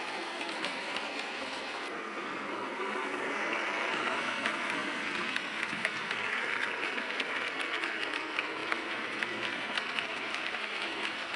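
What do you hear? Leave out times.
Model train running along the layout track.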